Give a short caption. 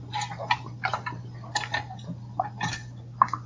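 Water splashing and sloshing in irregular bursts, with scattered clicks and knocks, over a steady low hum.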